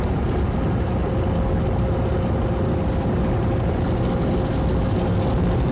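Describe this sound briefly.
Steady engine and road rumble inside a semi-truck's cab cruising at highway speed, about 69 mph, with a faint steady whine.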